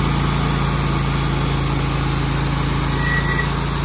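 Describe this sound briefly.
The air-cooled gas engine of a Wood-Mizer portable band sawmill, just started.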